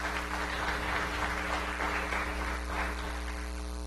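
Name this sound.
applause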